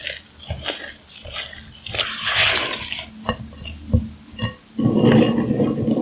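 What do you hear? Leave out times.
A silicone spatula stirs and folds thick chocolate cookie dough in a glass bowl, in irregular sticky scraping strokes.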